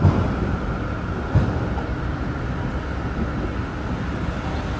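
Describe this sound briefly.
Car ferry's engines running with a steady low hum as the vessel comes into its berth.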